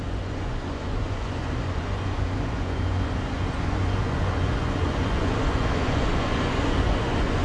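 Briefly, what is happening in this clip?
Steady low drone of a stopped BNSF GE ET44C4 diesel locomotive idling, with a faint constant hum in it.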